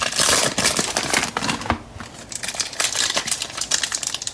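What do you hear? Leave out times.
Foil trading-card pack (Panini Prizm football) being torn open and crinkled by hand: irregular crackling.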